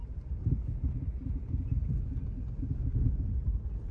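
Uneven low rumble of a Kia Picanto rolling slowly over a gravel dirt road, tyres and suspension heard from inside the cabin.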